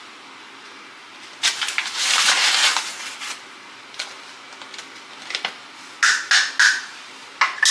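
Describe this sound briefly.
Plastic flour bag rustling as a measuring cup scoops flour, in two spells of crinkling and scraping.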